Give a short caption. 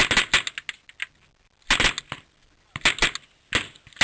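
Submachine gun firing full-auto in short bursts, about eight bursts of rapid shots with brief pauses between them.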